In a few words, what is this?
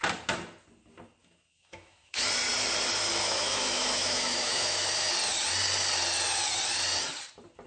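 cordless drill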